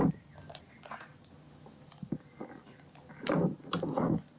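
Plastic liquid-soap sachet being handled and opened: a few scattered clicks and crinkles, then a denser cluster of crinkling and clicking about three seconds in.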